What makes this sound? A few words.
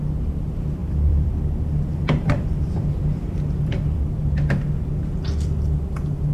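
cutting board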